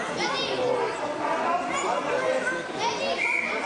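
Children's voices and chatter filling a large sports hall, with a short, steady whistle blast near the end: a referee's whistle starting a youth wrestling bout.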